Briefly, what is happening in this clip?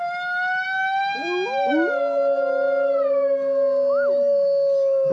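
Gray wolves howling together.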